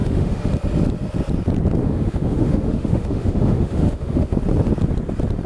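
Wind buffeting the microphone of a helmet-mounted action camera on a moving motorcycle: a dense, fluttering low rumble with the Honda Africa Twin CRF1000L's engine running beneath it.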